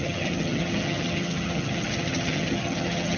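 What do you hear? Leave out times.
Kubota rice combine harvester's diesel engine running steadily under load while cutting and threshing rice, with a continuous low drone and the whir of the threshing machinery.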